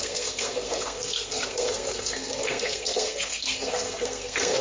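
Water running from a kitchen tap in a thin stream over hands and splashing into a stainless steel sink while bottle parts are rinsed. The splashing gets louder near the end.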